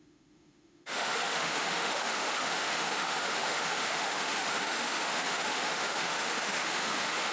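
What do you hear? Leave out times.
Mountain stream running over rocks.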